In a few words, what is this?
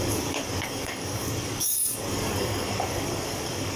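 clinks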